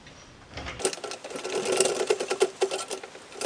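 A gray water tank on its metal strut frame being jacked up with a hydraulic floor jack. It makes a rapid mechanical chattering, a fast run of clicks with a squeaky tone through it. It starts about half a second in and breaks off briefly near the end.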